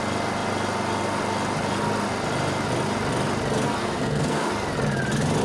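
Honda EU2000i inverter generator's small single-cylinder engine running on propane, its pitch dropping twice in the second half. It is running on the last of the gas left in the hoses and starting to starve.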